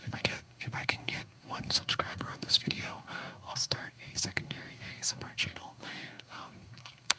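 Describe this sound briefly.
A man whispering continuously, his words broken by small sharp clicks.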